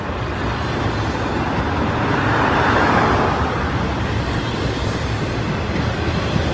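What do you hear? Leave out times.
Intermodal freight train's loaded double-stack well cars rolling past: a steady noise of steel wheels on rail.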